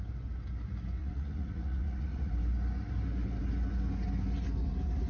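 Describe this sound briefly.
Henry J pro street car's engine running at low speed with a deep, loud exhaust note as the car rolls slowly past.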